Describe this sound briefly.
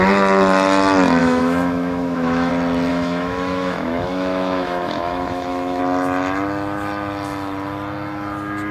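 Desert Aircraft DA-60 single-cylinder two-stroke gas engine on its stock muffler, swinging a 24x9 carbon propeller on an 87-inch Extra 300 RC aerobatic plane in flight, its revs rising and falling with the throttle.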